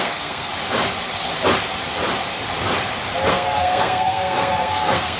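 Steam locomotive working steadily, with evenly spaced exhaust chuffs about every two-thirds of a second over a hiss of steam. About three seconds in, its whistle sounds a three-note chord for nearly two seconds.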